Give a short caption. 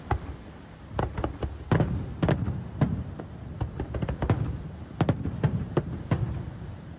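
Fireworks display: aerial shells bursting in volleys, many sharp bangs and deep booms in quick succession.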